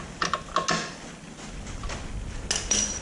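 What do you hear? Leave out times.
Hand socket ratchet clicking in short runs as the motorcycle crash bar bolts are snugged, with scattered metal clinks of the tool.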